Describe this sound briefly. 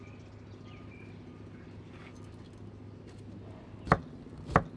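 Knife slicing cucumber on a wooden chopping board.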